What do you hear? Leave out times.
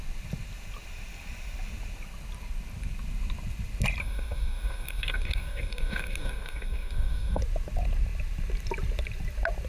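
Water heard through an underwater camera during a freshwater spearfishing dive.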